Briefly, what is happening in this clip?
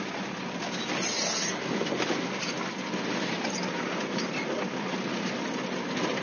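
Off-road 4x4 running slowly over a rough dirt track, heard from inside the cab: steady engine and body noise with occasional knocks and jolts.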